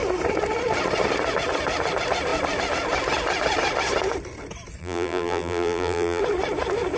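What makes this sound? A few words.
RC car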